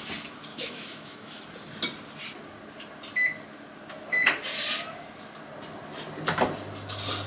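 Touch controls on an induction cooktop beep twice, about a second apart, as its buttons are pressed. A little later, with a click, the hob switches on and a low steady hum starts. Light clicks and knocks of kitchenware handling come in between.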